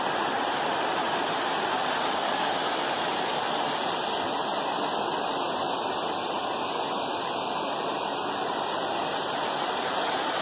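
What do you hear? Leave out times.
Steady rushing water noise, even and unbroken, with no rise and fall of separate waves.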